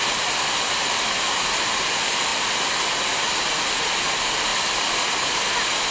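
Waterfall: heavy white water rushing steadily over rock ledges, an unbroken rushing noise at constant level.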